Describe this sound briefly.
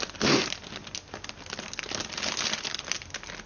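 Clear plastic bag crinkling irregularly as a coil of green fuse is handled inside it and pulled out.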